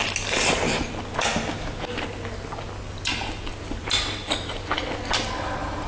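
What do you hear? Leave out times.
Close-miked eating of mutton nalli curry: irregular chewing and biting of meat off shank bones, with short wet smacking clicks.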